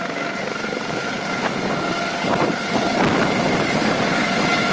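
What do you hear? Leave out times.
Eurocopter AS 365 N2 Dauphin helicopter with its twin Turbomeca Arriel turboshaft engines running, rotors turning, with a steady high whine over the rotor noise.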